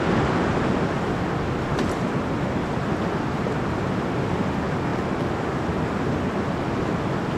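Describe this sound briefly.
Steady rushing of river water over rocks.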